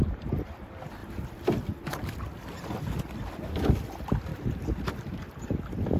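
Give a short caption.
Wind buffeting the microphone, a gusting low rumble.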